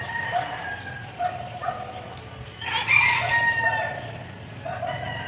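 A rooster crowing: one louder crow about two and a half seconds in, lasting a little over a second, with fainter calls throughout.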